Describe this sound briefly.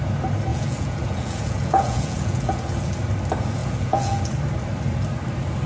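Wooden spoon stirring a tadka of spices in hot oil in a small frying pan, with a few light knocks of the spoon on the pan over a steady low hum.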